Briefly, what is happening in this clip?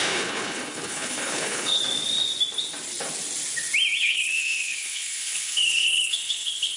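A steady loud hiss.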